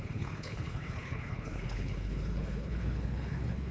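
Road traffic passing close by: car and motorcycle engines and tyres, a deep rumble that swells about two seconds in.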